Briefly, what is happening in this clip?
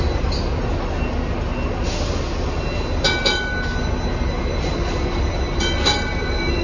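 Hong Kong double-decker electric tram running on street rails: a steady low rumble of wheels on track.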